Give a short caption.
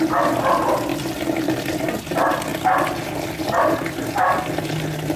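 Water running from an outdoor tap into a plastic basin, steady throughout, with short bursts of splashing that come and go as a puppy is bathed in it.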